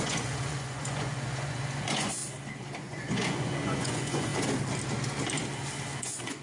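Yamamoto towel-folding machine running: a steady low mechanical hum with brief hissing bursts about two seconds in and again near the end.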